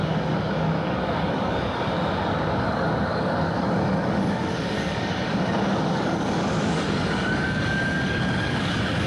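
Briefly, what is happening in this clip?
Twin CFM56-7B turbofans of a Boeing 737-700 running at takeoff power as it rolls down the runway.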